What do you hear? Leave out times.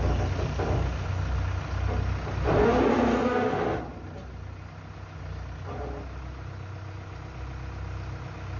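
Old rough-terrain forklift's engine working under load while moving a shipping container.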